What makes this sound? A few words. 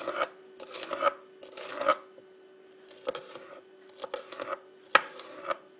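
knife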